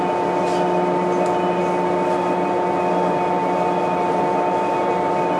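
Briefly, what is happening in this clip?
Steady electrical hum inside a 415 series electric train car at the platform: several fixed tones over a low rumble, holding even without rising or falling.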